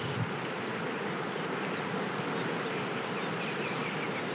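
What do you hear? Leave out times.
Two North American porcupines trading faint, short high squeaks.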